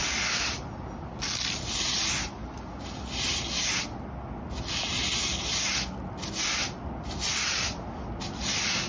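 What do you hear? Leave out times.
Hard-bristle push broom sweeping dirt across concrete paving blocks in a steady run of scraping strokes.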